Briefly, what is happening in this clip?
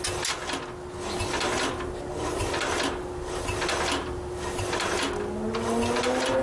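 Metal clicks and knocks from a jumper-cable clamp and tools being handled on a Bolens 1050's starter-generator, over a steady hum. Later a rising whine as the starter-generator spins the engine over during a spark check, which the owner believes shows no spark.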